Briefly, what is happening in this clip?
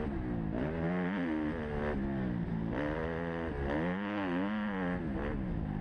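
Motocross bike's engine revving hard and dropping back over and over as the rider accelerates, shifts and backs off for corners, heard close up from a helmet-mounted camera.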